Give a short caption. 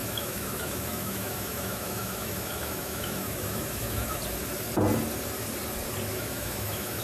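Bathwater in a filled bathtub lapping and sloshing softly as feet in wet shoes shift about.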